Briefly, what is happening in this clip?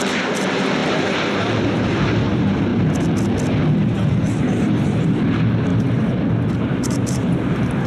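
Jet noise from a formation of four Chengdu J-10 fighters flying over.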